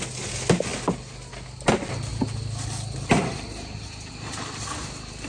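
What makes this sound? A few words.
bamboo knocking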